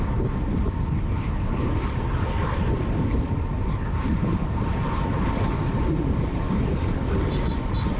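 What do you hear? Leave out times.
Wind rushing over the microphone of a road bike descending at speed.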